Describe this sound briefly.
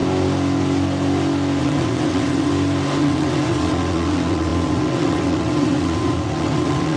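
Tow boat's engine running steadily at towing speed, a constant drone, over the rush of water from the churning wake.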